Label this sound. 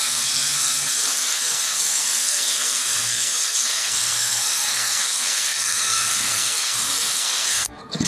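angle grinder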